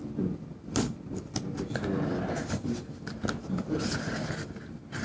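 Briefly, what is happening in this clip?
Duct tape being handled and worked by hand: rustling and crinkling.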